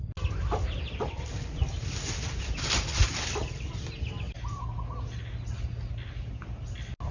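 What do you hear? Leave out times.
Chickens clucking faintly in the background, with short scattered calls.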